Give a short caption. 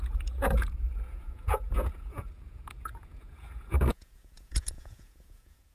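Sea water splashing and gurgling around a camera dipped under the surface.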